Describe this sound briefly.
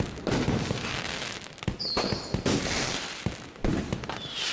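Fireworks display: a dense run of bangs and crackling shell bursts.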